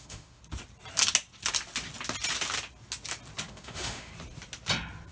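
Cardboard boxes and trash bags being rummaged through and shifted in a dumpster: an irregular run of rustles, scrapes and knocks, loudest about a second in.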